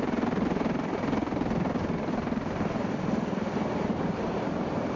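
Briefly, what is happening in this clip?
Loud, steady rotor and turbine noise of CH-53E Super Stallion three-engine heavy-lift helicopters running.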